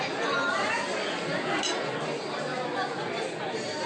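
Crowded restaurant dining room: many overlapping voices chattering at once, a steady hubbub. A single brief sharp clink cuts through a little under two seconds in.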